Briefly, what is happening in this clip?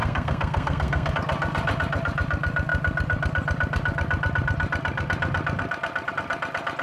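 Kubota ZT140 single-cylinder diesel engine of a two-wheel walking tractor running under load with a steady, rapid chugging.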